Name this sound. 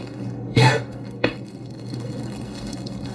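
cough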